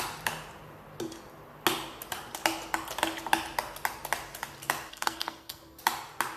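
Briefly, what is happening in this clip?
Metal spoon clinking against the side of a ceramic bowl while stirring raw eggs with diced zucchini and spices: a quick, irregular run of taps, some with a short ring from the bowl.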